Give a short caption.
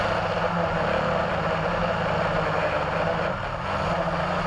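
Multirotor drone's electric motors and propellers buzzing steadily in flight, a constant whine that wavers slightly in pitch.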